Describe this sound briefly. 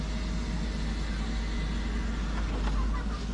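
JCB backhoe loader's diesel engine running steadily while the backhoe arm swings and digs.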